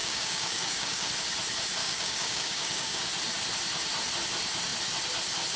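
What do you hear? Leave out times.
Steam hissing steadily from a single-cylinder double-acting steam engine with Stephenson link reverse gear.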